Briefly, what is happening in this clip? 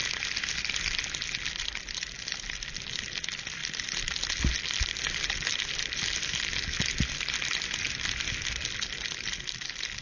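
Snowboard sliding through fresh powder: a steady hiss of the board running over the snow, with a low rumble underneath.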